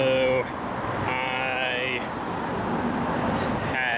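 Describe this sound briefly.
Street traffic noise from passing cars, a steady rush with a low hum.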